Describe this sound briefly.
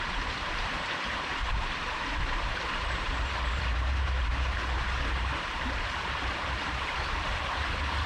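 Stream water running steadily.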